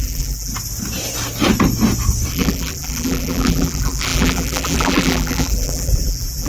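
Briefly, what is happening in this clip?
Puppy rummaging among cardboard boxes and plastic toys in a plastic sandpit: irregular rustling and scraping of cardboard, with a few light clicks and knocks of paws and toys on the plastic.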